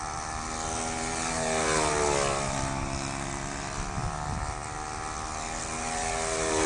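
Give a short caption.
Saito .56 four-stroke glow engine running steadily on a control-line stunt model, turning a three-blade propeller.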